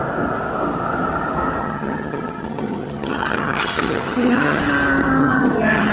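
Payment kiosk's receipt printer running as it prints and feeds out a long paper receipt, over a steady background hum. A voice with a gliding pitch comes in near the end.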